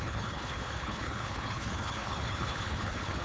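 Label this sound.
traffic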